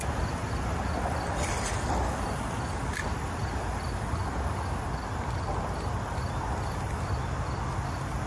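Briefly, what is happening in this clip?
Water sloshing and lapping against a kayak hull out on the lake, with a few sharp knocks on the boat.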